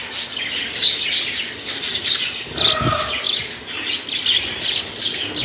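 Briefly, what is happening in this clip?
A flock of budgerigars chirping continuously in a dense chorus, with wings flapping as birds land on and leave the feeder.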